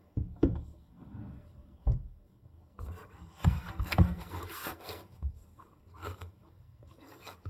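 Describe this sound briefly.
Cardboard shipping carton being torn open.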